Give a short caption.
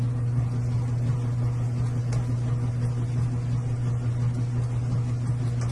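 Washing machine running with a steady low hum.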